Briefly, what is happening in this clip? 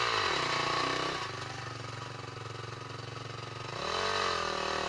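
Dirt bike engine running with two revs as it climbs over rocks. Each rev rises and falls in pitch.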